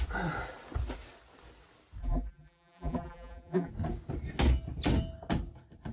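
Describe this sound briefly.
A bus's roof emergency exit hatch being climbed through and pulled shut.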